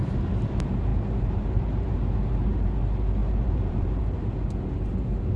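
Steady low rumble of a moving car heard from inside the cabin: tyre and engine noise at road speed, with one faint tick under a second in.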